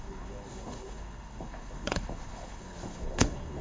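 Hockey trading cards handled in the hand: three sharp clicks of card stock against card, the loudest about three seconds in.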